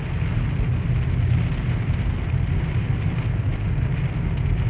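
Heavy rain falling on a moving car's roof and windshield, heard from inside the cabin over a steady low road rumble.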